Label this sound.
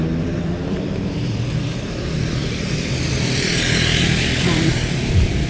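car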